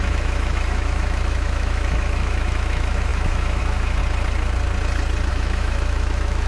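Peugeot Partner 1.9 diesel idling with its electric radiator cooling fan running on first stage: a steady low engine hum under an even rush of air from the fan. The fan has cut in at about 97 °C, a sign that the fan relay and cooling-fan circuit are working.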